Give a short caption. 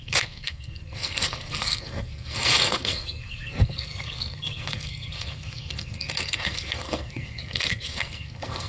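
Pruning shears snipping tomato suckers and leaves: scattered sharp clicks and rustling of foliage.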